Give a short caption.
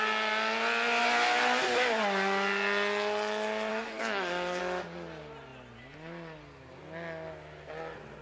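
Slalom race car's engine at high revs, its pitch repeatedly dropping and climbing as it lifts off for the cone chicanes and accelerates out of them.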